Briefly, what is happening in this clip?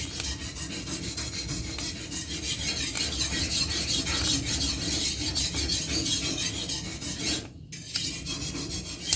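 Handheld electric drill boring into a small steel block.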